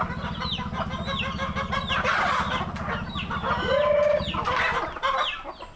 Soundscapes > Other
250718 165525 PH Filipino man feeding chickens
Filipino man (70 years old) feeding chickens outdoor. Here’s my father in law feeding his beloved roosters, chickens and chicks, appealing them with his so special voice call. Great thanks to him for letting me record this moment ! ;-) Recorded in the surroundings of Santa Rosa (Baco, Oriental Mindoro, Philippines)during July 2025, with a Zoom H5studio (built-in XY microphones). Fade in/out applied in Audacity.
ambience, atmosphere, chick, chicken, chickens, chicks, countryside, farm, farmer, feed, feeding, field-recording, Filipino, man, motorcycle, outdoor, Philippines, poultry, rooster, roosters, Santa-Rosa, soundscape, Tagalog, voice